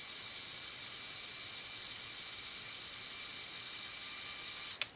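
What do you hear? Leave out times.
LEGO Technic Power Functions electric motors running the model's four-wheel-drive gear train, a steady high whine of motors and meshing plastic gears.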